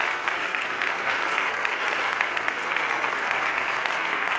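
A congregation applauding, many hands clapping in steady, sustained applause.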